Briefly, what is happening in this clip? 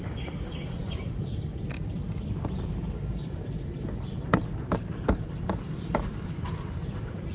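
A new skateboard being handled.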